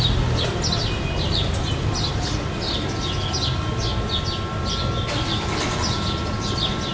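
Small birds chirping, a dense run of short high chirps several times a second, over a low outdoor rumble. A faint steady high tone joins about a third of the way in.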